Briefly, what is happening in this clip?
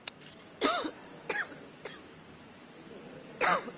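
A person coughing.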